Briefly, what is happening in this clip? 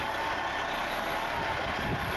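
Heavy diesel truck engine running steadily at low speed as the truck is manoeuvred into a parking spot.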